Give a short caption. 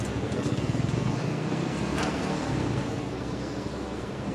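Indistinct voices over the steady low hum of a running motor vehicle.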